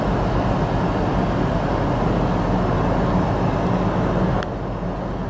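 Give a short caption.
Steady low drone of ships' engines running, with a broad rush of noise over it.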